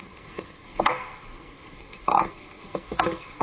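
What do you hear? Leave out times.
Small cut wooden blocks being set down and knocked together on a wooden slab, making about fifteen sharp wooden clacks, some in quick runs of three or four. A fly buzzes faintly between them.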